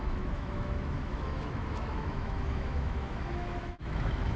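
City street ambience: a steady hum of car traffic running along the road. The sound breaks off for an instant about four seconds in.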